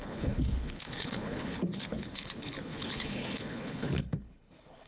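2x2 speed cube turned fast by hand: a quick run of sharp plastic clicks and clacks. It ends about four seconds in with a loud thump as the cube is put down and the hands come down on the stackmat timer to stop it.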